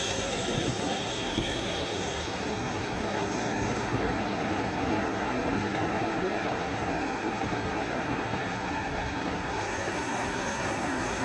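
Steady, even wash of sea surf breaking along a flat sandy beach.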